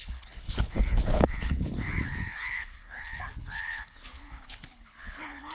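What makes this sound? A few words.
crow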